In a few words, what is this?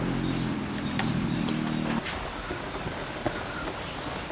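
bird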